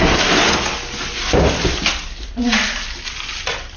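Cardboard box of a stick vacuum being shaken upside down, its contents rustling and sliding inside, with one loud thump about a second in. Plastic-wrapped parts rustle near the end.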